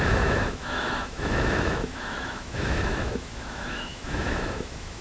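A person blowing in short, repeated puffs, about two a second, onto molten candle paraffin to cool it so it sets.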